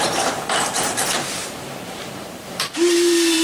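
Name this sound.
retract motor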